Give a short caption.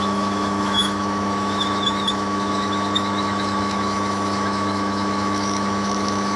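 Drilling machine running with a steady hum and whine as a twist drill bores a compression-release hole into an aluminium Revtech 110 cylinder head. Faint high chirps and a few light ticks of the cutting come and go.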